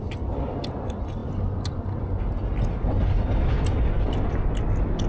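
Chewing and eating noises, with irregular small clicks, over a steady low rumble that grows louder about three seconds in.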